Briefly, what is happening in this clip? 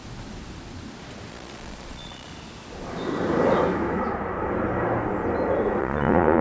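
Wind buffeting the microphone with a low, gusty rumble.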